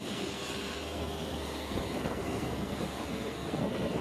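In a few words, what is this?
crane engine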